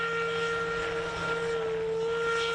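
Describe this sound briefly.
Eureka & Palisade No. 4, an 1875 Baldwin 4-4-0 steam locomotive, blowing its steam whistle in one long blast of several steady tones. After a break, from inside the cab.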